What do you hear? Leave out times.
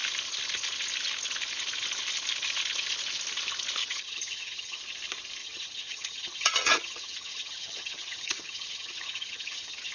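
Pot of fish soup with pickled spinach at a rolling boil.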